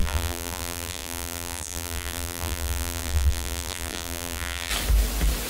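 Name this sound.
clicks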